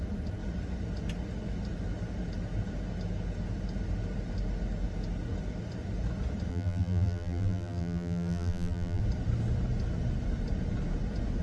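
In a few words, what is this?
vehicle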